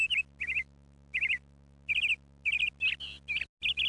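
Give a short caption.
Small songbirds chirping: quick high trills and single chirps repeating almost without pause, broken by short gaps.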